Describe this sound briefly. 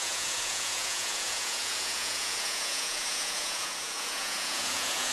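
An electric rotary floor scrubber runs with a steady motor hum on a soapy rug, with a couple of brief splashes.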